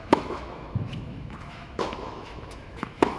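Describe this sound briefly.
Tennis rally on an indoor court.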